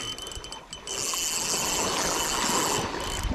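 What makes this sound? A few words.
fishing reel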